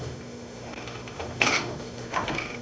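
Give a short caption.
Drill press spindle running with no load, a faint steady hum, while a few light clicks and knocks come from the quill being lowered to bring the bit almost down to the metal.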